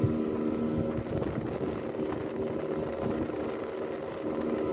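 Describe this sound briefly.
A speedboat's 75-horsepower engine running steadily at cruising speed.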